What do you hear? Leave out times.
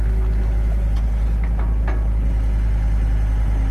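John Deere skid steer loader's diesel engine running steadily, with a few faint clicks over it.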